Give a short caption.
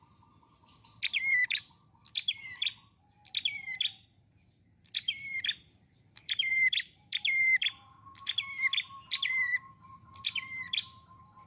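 Caged prenjak songbird calling over and over.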